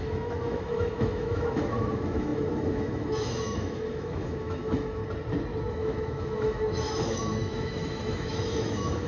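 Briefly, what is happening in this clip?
Tokyo Metro 16000 series electric train rolling slowly through depot trackwork, with a steady rumble and a continuous wheel squeal.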